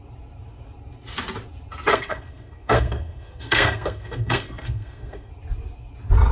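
Kitchen handling clatter: a series of about six sharp knocks and clunks as dishes, a plate and utensils are picked up and set down on the counter, the loudest about midway.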